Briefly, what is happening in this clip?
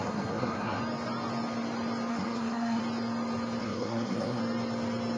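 Mi-8 helicopter's twin turboshaft engines and main rotor running steadily on the ground, heard loud from inside the cabin as a constant drone with a steady low hum.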